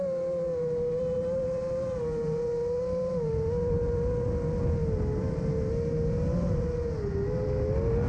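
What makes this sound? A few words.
drone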